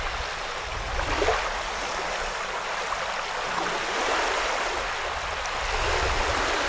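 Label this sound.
sea waves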